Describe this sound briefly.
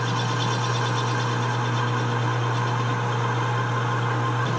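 Metal lathe running steadily, a boring bar cutting inside the exhaust port of a Triumph Tiger Cub cylinder head to machine out the old port tube; a constant motor hum with steady cutting noise over it.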